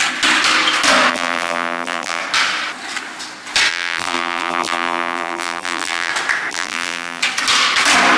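Skateboard wheels rolling on smooth concrete, with the sharp snaps of tails popping and boards landing, echoing off the walls of an underground car park. The sound jumps abruptly about three and a half seconds in as another attempt begins.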